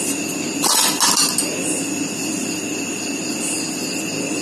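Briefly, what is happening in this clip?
Light glass clinks.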